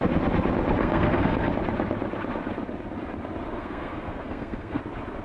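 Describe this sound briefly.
Helicopter carrying a water bucket on a long line flying overhead, its rotor beating rapidly.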